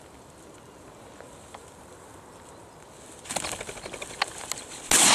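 Hen pheasant flushing, with a whirr of wingbeats and rustling starting about three and a half seconds in, then a single loud shotgun shot near the end with a long fading tail.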